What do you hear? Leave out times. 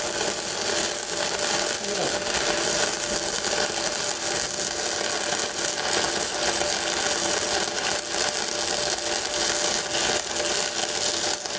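Stick-welding arc from a JASIC Novoarc 200K inverter welder burning a 4 mm electrode: a steady crackling sizzle that starts right away and holds without breaking. The arc's quick, sure start is the welder's hot-start function at work.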